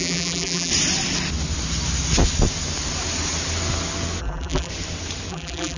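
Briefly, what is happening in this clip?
Street noise with a motor vehicle's engine running close by, a steady low hum.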